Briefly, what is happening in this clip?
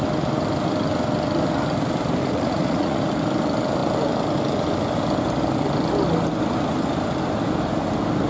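Wooden fishing boats' engines running steadily under the rush of breaking surf.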